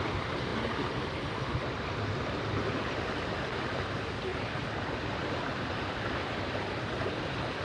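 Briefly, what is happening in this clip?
Steady rushing of flowing river water.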